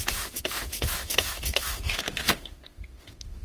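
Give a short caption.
Rock and gritty dirt scraping and clattering in several bursts as a chunk of jasper is worked out of the ground and handled.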